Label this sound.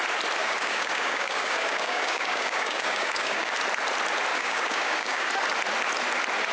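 applause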